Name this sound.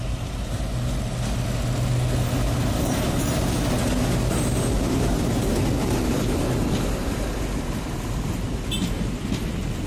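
train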